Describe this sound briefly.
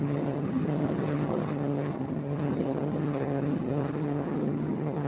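Avro Vulcan's four Olympus jet engines at display power as the bomber banks and passes overhead.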